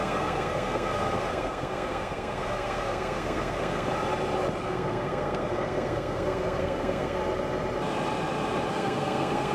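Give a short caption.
AAV7 amphibious assault vehicle swimming at sea: a steady diesel engine and drive drone mixed with rushing water. The tone shifts abruptly a few times.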